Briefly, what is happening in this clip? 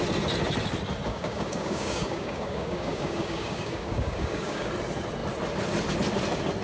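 Norfolk & Western 611, a 4-8-4 steam locomotive, blowing its chime whistle as it passes close by.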